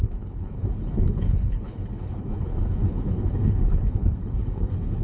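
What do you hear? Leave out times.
Steady low road and tyre rumble inside a Tesla's cabin while it drives along a town street.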